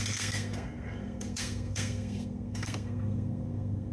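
Steady electric hum from the homemade cabinet incubator's motor, with a few sharp clicks and knocks scattered through, the sharpest about a second and a half and two seconds in.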